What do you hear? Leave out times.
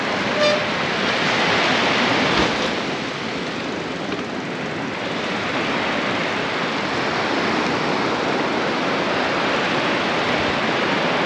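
Surf breaking on a sandy beach: a steady rushing noise that swells several times.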